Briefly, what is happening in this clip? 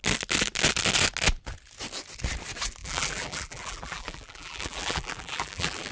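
Velcro hook-and-loop being peeled apart close to the microphone: a white hook-side circle pulled off blue loop fabric, giving long crunchy ripping stretches with short pauses between pulls.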